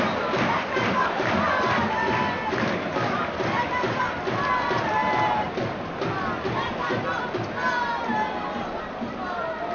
Rue du Manoir, Guingamp, France - Ambiance au stade du Roudourou à Guingamp
Le stade du Roudouroù accueille la dernière rencontre du championnat D2, En Avant de Guingamp contre Le Havre. Enregistrement zoom H4.